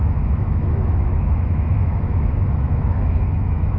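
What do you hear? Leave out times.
Steady running rumble of a Bangkok Airport Rail Link electric train at speed on an elevated line, heard from inside the carriage, with a fainter hiss that swells and fades.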